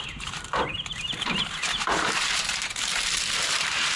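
Footsteps knocking on the rungs of a stepladder as a man climbs down, about four knocks in the first two seconds, followed by rustling. A bird chirps repeatedly in the background during the first second.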